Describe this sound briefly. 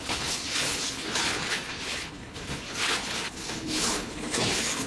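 Packaging and parts being handled while an electric dirt bike is unboxed.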